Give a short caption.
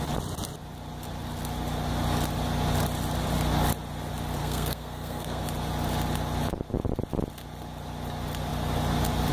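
Stick (arc) welding on a steel beam: the arc crackling and sizzling steadily as a bead is laid.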